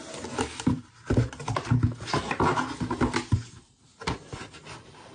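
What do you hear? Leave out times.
Food packaging being handled and opened: irregular crinkling and tearing with a few sharp knocks, coming in bursts with short pauses.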